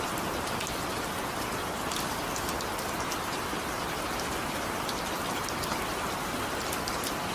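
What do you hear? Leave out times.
Steady rain, with scattered sharp drops standing out against an even hiss.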